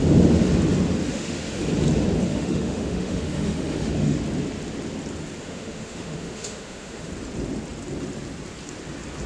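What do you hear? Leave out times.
Thunder rolling over steady rain.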